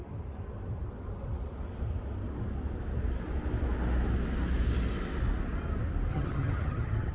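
Street traffic: a vehicle passing on the road, its noise swelling to a peak about four and a half seconds in and then fading, over a steady low rumble.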